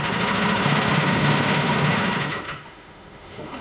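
Hand-cranked demonstration alternator spun fast, its belt-driven rotor and brushes making a rapid, even mechanical clatter that stops abruptly near three seconds in.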